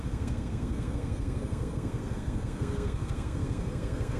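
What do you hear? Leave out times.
Motorcycle engine idling steadily while the bike waits at a traffic light, a low, even rumble.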